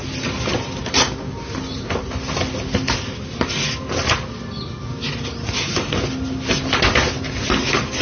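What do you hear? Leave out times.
Scattered rustling, scratching and light tapping of paper and a hand-held phone being handled, in short irregular bursts.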